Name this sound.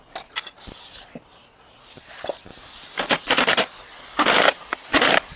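impact wrench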